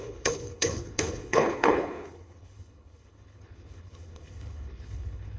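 Claw hammer tapping a small piece into a hole drilled in a ceramic floor tile: about five sharp, ringing strikes, roughly three a second, then the strikes stop.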